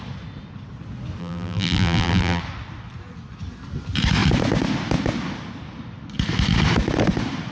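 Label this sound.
fireworks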